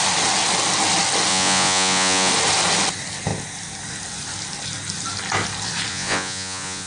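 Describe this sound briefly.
Sugar-and-water syrup bubbling with a steady sizzle in a wok over a low gas flame as it cooks down toward caramel.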